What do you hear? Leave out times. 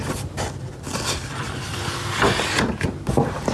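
Paper pages of a hardcover picture book being handled and turned: soft rustling and rubbing of the paper, with a few small clicks.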